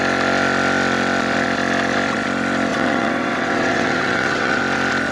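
Small engine of a homemade halftrack model running steadily at an even speed, turning the drive sprocket of the track.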